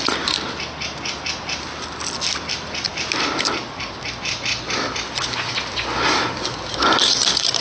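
Scattered small clicks, scrapes and rustles of hands working close to the microphone, with a denser run of rattling scrapes near the end.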